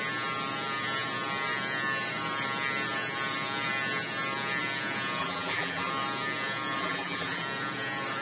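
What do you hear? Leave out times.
Cordless electric dog hair clipper running with a steady buzz as it clips through thick curly fur.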